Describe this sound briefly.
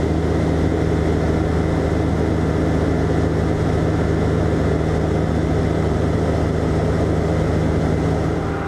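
Single-engine light aircraft's piston engine and propeller droning steadily in cruise flight.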